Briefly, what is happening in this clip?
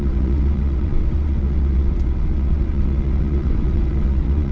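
Cabin noise inside a Boeing 737-800 taxiing after landing: a steady low rumble from the CFM56 engines at low power and the airframe rolling, with a few faint steady tones above it.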